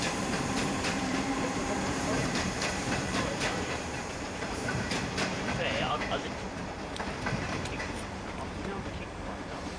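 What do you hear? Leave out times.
Melbourne suburban electric train passing and pulling away, its wheels giving a rapid clickety-clack over the rail joints.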